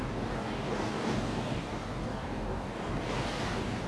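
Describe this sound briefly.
Wind and water rushing past the hull of a small sailboat under way through choppy water, with a few louder splashes against the hull and a steady low hum underneath.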